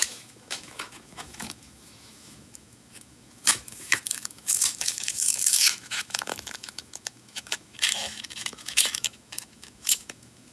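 Paper wrapper of a roll of half dollars being torn open and crinkled, with scattered sharp clicks from the coins being handled. The longest stretch of tearing comes about halfway through.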